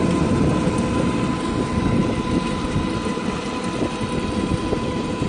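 Electric-converted Desna folding bicycle riding at about 36 km/h on asphalt: wind rushing over the handlebar-mounted microphone and tyre noise, with a steady high whine from the front hub motor under power.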